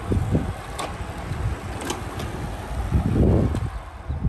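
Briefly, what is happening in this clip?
Wind buffeting the microphone as a small group of road racing bicycles rides past, with a few sharp clicks from the bikes.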